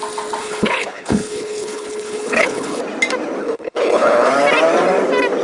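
Stick welding arc on heavy steel plate, a steady crackling sizzle, with two sharp metallic clicks in the first second and a half. In the second half, wavering tones rise and fall over the hiss.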